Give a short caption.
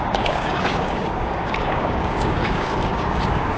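Wind buffeting the microphone with a steady low rumble over choppy water splashing and lapping against a kayak's hull as it is paddled, with scattered splashes and drips from the Epic Mid Twist paddle's blades.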